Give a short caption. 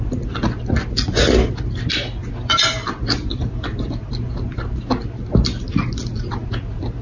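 Chewing and lip smacking as someone eats cooked vegetables and rice by hand.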